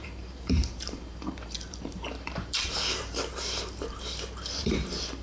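Close-up chewing and mouth sounds of someone eating beef, with three sharp clicks of a metal fork against a ceramic plate.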